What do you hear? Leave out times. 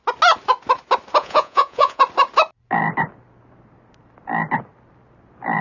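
A run of animal calls.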